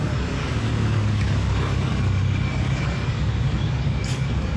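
Road traffic: a motor vehicle passing on the street, its low engine hum swelling about a second in and fading again over a steady haze of road noise.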